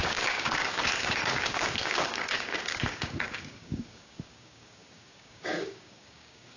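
An audience's applause, which dies away about three or three and a half seconds in. Near the end, a single short cough.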